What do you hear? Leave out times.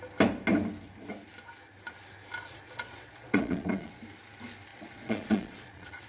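A plastic spatula stirs and tosses sauced, fried fish pieces in a non-stick wok while the food sizzles.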